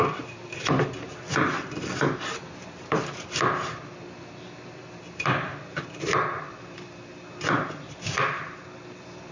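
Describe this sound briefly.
Kitchen knife chopping onion and broccoli on a wooden cutting board: a long series of sharp knocks, bunched closely in some stretches and spaced out in others.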